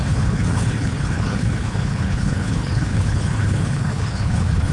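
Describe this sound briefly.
Steady low rumble of outdoor background noise.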